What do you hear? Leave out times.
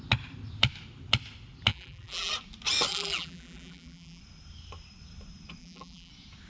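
Hammer striking the top of a wooden stake, driving it into soft dirt.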